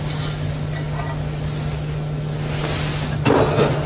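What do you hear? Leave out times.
A dull knock.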